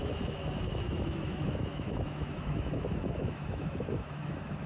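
Round wooden stick (dowel) making machine running: a steady motor hum with a faint whine slowly falling in pitch, and irregular wooden knocks and clatter as the sticks feed through the rollers.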